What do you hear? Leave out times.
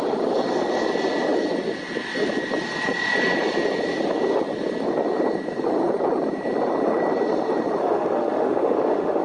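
Airbus A320-232's IAE V2500 turbofan engines running at low thrust as the airliner taxis into position: a steady rush with a thin, high whine over it.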